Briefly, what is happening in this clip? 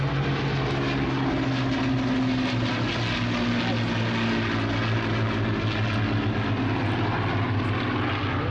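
Piston warbird flying past with its Rolls-Royce Merlin engines droning, several engine tones over a haze of propeller noise.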